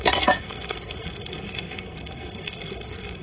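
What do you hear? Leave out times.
A large cleaver-style knife cuts through a foil-wrapped packet on a wooden board.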